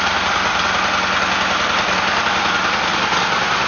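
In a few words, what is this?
motorcycle engine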